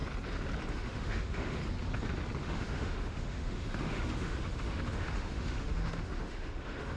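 Wind buffeting a bike-mounted camera's microphone at speed, a steady low rumble, with the crunch and rattle of mountain bike tyres rolling fast over a gravel track.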